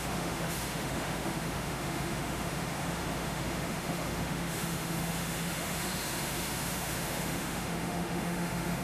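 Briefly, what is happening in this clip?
Hurdle resaw running in a sawmill.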